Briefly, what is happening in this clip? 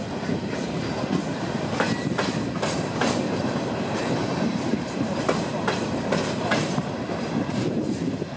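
Empty Herzog ballast cars rolling past at speed, their steel wheels clicking over rail joints with thin flange squeals.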